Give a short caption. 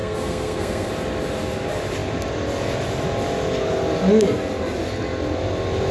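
Steady low hum of a running engine, even in level and pitch throughout.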